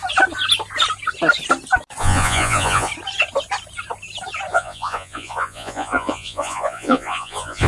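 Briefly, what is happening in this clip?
A flock of kampung chickens clucking and calling on and off while they peck at feed.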